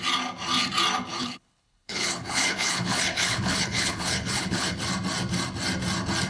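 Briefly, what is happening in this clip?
Flat hand file rasping across the steel blade of an old screwdriver held in a vise, reshaping the rusty metal.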